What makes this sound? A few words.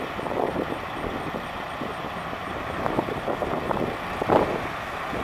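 pickup truck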